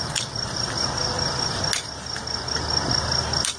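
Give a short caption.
Hoof nippers snipping a horse's front hoof wall during a trim.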